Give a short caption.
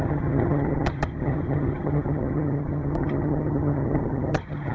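Fireworks display: a rapid, continuous barrage of aerial shell bangs and crackling over a steady low rumble.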